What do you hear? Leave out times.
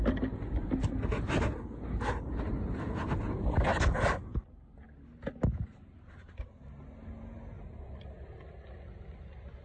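Plastic air filter housing lid being handled and pushed back down onto a new panel air filter, giving repeated knocks, clatter and scraping close to the microphone.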